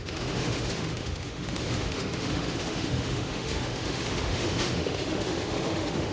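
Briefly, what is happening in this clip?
Torrential rain and hail beating steadily on the roof and windshield of a car, heard from inside the cabin.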